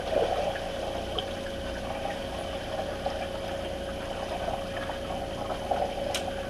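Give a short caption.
Swimming-pool ambience heard underwater: a steady hum with one constant tone under a low rumble, with irregular crackles and bubbly splashes from swimmers at the surface.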